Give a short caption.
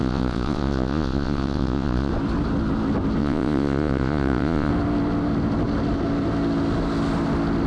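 Yamaha RX 100's two-stroke single-cylinder engine running at a steady road cruise.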